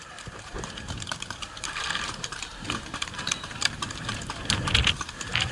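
Wind buffeting the microphone in gusts, strongest near the end, with scattered light clicks and ticks.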